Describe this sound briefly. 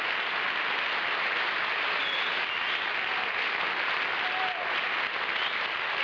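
Large studio audience applauding steadily and loudly for an entering guest.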